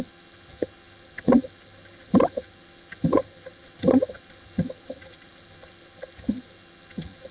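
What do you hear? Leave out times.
Sea water slapping and sloshing around a camera on a speargun at the surface: a series of sharp slaps over a faint steady hum.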